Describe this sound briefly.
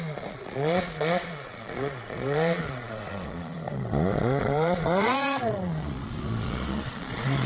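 Arctic Cat snowmobile engine revving in repeated short throttle blips as the sled works through deep drifts.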